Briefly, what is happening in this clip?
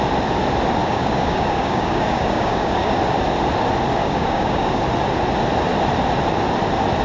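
Steady, even rush of river water pouring through a spillway.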